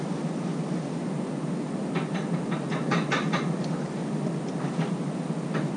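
Light metallic clicks and rattles as the primary chain and clutch basket are handled, in a quick run about two seconds in and a few single clicks later, over a steady low background hum.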